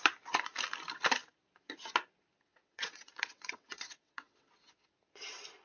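Crackling and clicking of a Hot Wheels plastic blister pack and its card backing being handled as the die-cast car is worked free, in several quick bursts, with a short soft rustle about five and a half seconds in.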